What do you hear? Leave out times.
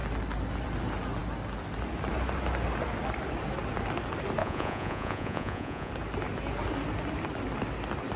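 Steady rain falling onto standing floodwater: an even hiss dotted with many small drop ticks.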